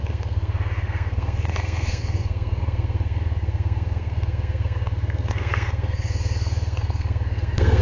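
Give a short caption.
Motorcycle engine idling at low speed with a steady low beat, while the bike rolls slowly to a stop on gravel.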